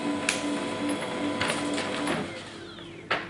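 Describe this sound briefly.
Canon i-SENSYS FAX-L390 laser fax making a copy: its feed and print motors run with a steady hum and scattered clicks.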